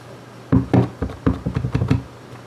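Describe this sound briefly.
Clear acrylic stamp block tapped several times in quick succession on an ink pad to ink the rubber stamp.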